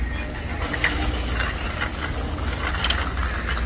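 Shopping cart rolling over a concrete store floor: a steady low rumble with faint, scattered rattles.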